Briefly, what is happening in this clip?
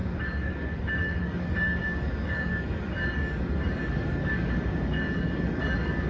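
NCTD Coaster commuter train, cab car leading and pushed by an SC44 diesel locomotive, approaching slowly with a low rumble.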